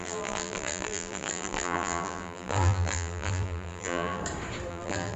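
Hands working a ball of dough, with glass bangles clicking together in quick irregular ticks, and a few soft thuds as the dough is pressed down onto a stone countertop about two and a half seconds in and near the end.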